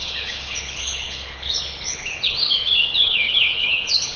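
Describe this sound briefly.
A chorus of many birds chirping and singing at once, with quick high chirps, trills and rising and falling calls.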